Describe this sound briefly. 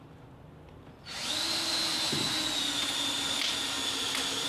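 Cordless drill boring pilot holes into a wooden tabletop: the motor whine climbs in pitch as it spins up.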